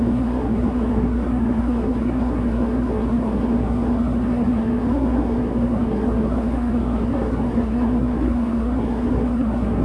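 Steady background hum with a single constant low tone under an even low noise, unchanging throughout.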